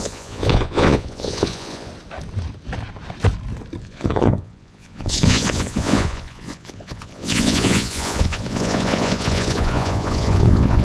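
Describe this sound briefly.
Gravel-surfaced flat roofing being torn off with a roofing fork: irregular scrapes, knocks and crunching of loose gravel, with footsteps on the gravel.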